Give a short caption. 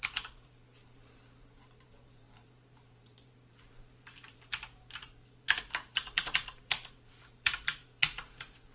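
Typing on a computer keyboard: several bursts of rapid keystrokes with short pauses between them.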